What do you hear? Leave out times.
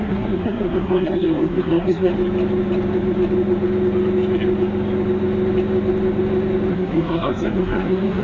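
A car's engine and road noise heard from inside the cabin while driving at a steady speed: a constant low drone of unchanging pitch.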